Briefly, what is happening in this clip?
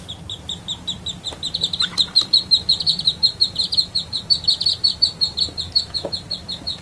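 Ducklings peeping.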